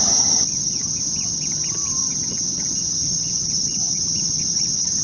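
Outdoor ambience: a steady high-pitched drone with faint, short bird chirps. A lower rushing noise cuts off suddenly about half a second in.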